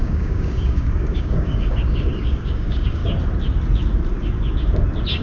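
Small birds chirping: a quick run of short high chirps, about three a second, starting about half a second in, then one louder chirp near the end, over a steady low rumble.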